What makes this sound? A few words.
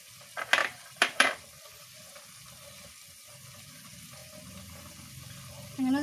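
cookware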